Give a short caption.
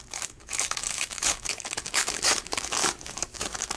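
Foil trading-card pack wrappers being torn open and crinkled by hand, in irregular spells of sharp crackling with a few brief quieter pauses.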